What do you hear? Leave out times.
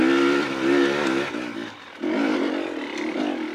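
KTM dirt bike engine revving up and down again and again as the throttle is opened and rolled off, its pitch rising and falling.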